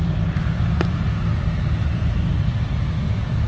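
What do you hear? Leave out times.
Claas Lexion 430 combine harvester running steadily while harvesting maize, a deep, constant rumble of engine and threshing gear.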